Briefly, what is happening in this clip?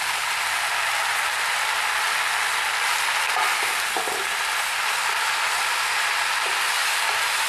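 Pumpkin shoots and leaves sizzling as they are stir-fried in a wok: a steady frying hiss, with a few light knocks of the wooden spatula and spoon against the pan.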